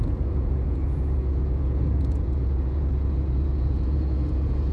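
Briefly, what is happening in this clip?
Car driving at highway speed, heard from inside the cabin: a steady low rumble of engine and tyres on the road.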